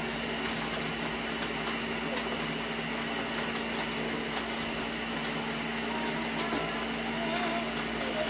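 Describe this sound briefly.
Countertop blender running steadily, blending a frozen-fruit smoothie: a constant motor hum with an even whir that does not change pitch.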